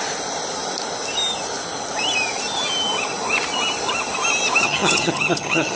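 A flock of birds calling: a rapid series of short repeated calls begins about two seconds in and grows busier and louder toward the end, over a faint outdoor hush.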